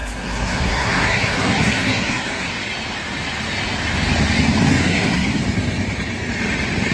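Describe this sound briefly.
Passenger train of red coaches running past close by at speed.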